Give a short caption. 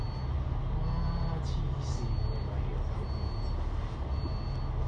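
Interior noise of an Alexander Dennis Enviro500 MMC double-decker bus in slow city traffic.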